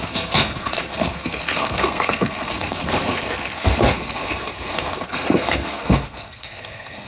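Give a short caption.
A plastic mailer bag wrapped in packing tape being torn open and crinkled by hand, with irregular sharp rips and snaps over continuous crinkling.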